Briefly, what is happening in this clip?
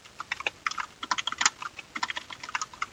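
Computer keyboard typing: a quick, irregular run of faint keystrokes.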